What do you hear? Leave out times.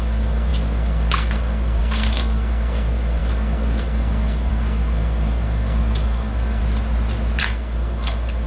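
Crisp lettuce leaves being bitten and chewed.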